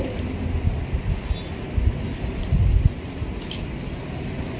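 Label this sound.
bird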